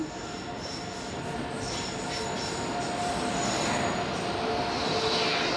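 Diesel-hauled Kota Jan Shatabdi Express pulling into the platform and running past close by. The rumble of the locomotive and wheels grows louder toward the end as the locomotive draws level, with a steady high whine over the noise.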